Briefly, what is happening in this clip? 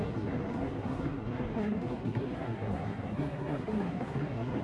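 CC 206 diesel-electric locomotive running as it comes in with a long passenger train.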